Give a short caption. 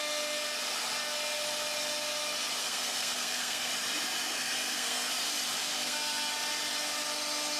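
Three-spindle CNC wood router running and cutting into a wooden door board, a steady loud noise of spindles and bits in the wood.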